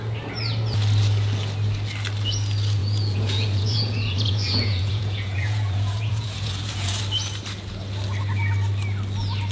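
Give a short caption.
Small birds chirping and calling, with many short rising and falling chirps, over a steady low hum.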